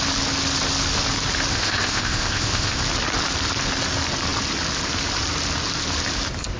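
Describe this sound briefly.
Heavy rain pouring down onto a lake's surface, a dense steady hiss.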